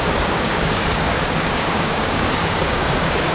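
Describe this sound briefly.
Mountain waterfall pouring over rocks: a steady, unbroken rush of falling water.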